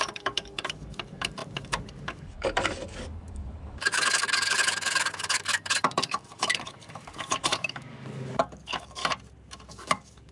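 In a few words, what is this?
metal file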